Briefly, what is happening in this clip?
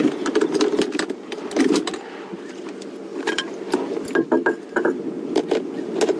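Many irregular sharp cracks and snaps, like branches and brush breaking, as two African elephants shove and spar through scrub, over a steady low rumble.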